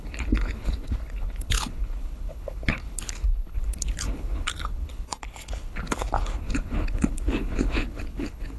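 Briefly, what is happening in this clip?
Close-miked mouth sounds of eating chocolate whipped-cream cake: biting and wet, sticky chewing of mouthfuls of cream and sponge, with occasional crunches from the chocolate sandwich-cookie pieces in it.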